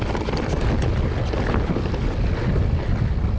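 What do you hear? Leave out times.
Wind buffeting the microphone of a camera riding on a downhill mountain bike, over the steady rumble of tyres on a rough trail and the rattle and clatter of the bike over bumps.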